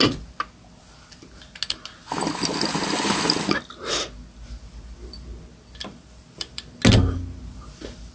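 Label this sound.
water pipe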